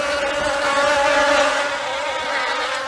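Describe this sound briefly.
Bee buzzing.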